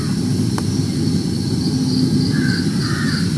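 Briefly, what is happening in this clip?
Outdoor ambience.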